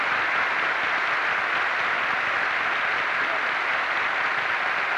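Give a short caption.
Theatre audience applauding steadily after a sung jota duet.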